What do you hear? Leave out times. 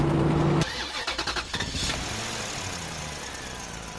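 Engine sounds.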